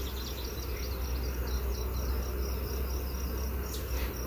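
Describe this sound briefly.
Honeybees humming around an opened nuc hive as a frame is lifted out, over an insect chirping in a fast, steady, high pulse.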